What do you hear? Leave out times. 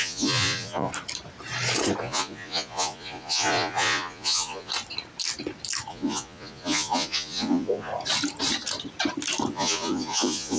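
A person eating rice and curry by hand: fingers squishing and mixing rice on a metal plate, and wet chewing and lip smacking. The sound comes as a dense run of short clicks and smacks.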